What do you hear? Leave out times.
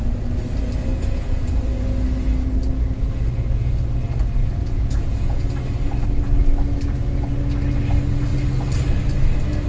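Scania coach running at highway speed: a steady engine drone whose pitch drifts slowly up and down over a low road rumble.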